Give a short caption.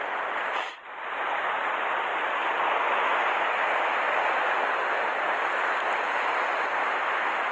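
Sea surf washing against a rocky shore.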